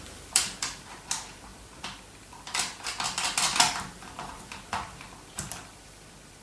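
Scattered sharp clicks and light knocks as the side cover of a Stihl MS150 TC-E chainsaw is fitted over the bar and chain by hand, with a quick run of small rattling clicks around two and a half to three and a half seconds in.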